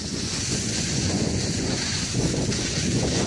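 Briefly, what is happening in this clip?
Wind buffeting the phone's microphone in uneven gusts, with a steady high hiss behind it.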